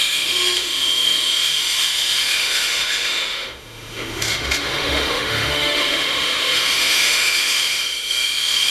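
Hollowing tool cutting into a maple burl box blank spinning on a wood lathe: a steady scraping, chattering cut as shavings are thrown off, easing briefly about four seconds in when the tool lets up, then cutting again.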